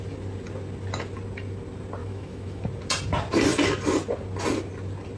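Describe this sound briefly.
Close-miked eating.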